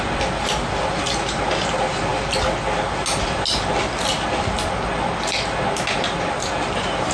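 Wet eating sounds close to the microphone: chewing, lip smacks and fingers working rice and gravy, heard as a scatter of short sharp squishy clicks, the loudest a little under three and a half seconds in.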